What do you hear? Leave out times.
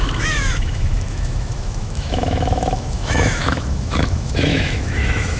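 Wind rumbling steadily through a snowy night.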